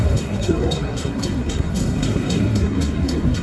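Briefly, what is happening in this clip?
Tank cars of a slow-moving freight train rolling past, with the steady low rumble and clatter of their wheels on the rails. The crossing's RACO mechanical bell rings steadily over it.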